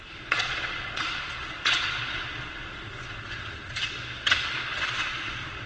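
Sharp cracks of ice hockey sticks and pucks during shooting practice, about five in a few seconds, each echoing in the arena, over a steady hum of the rink.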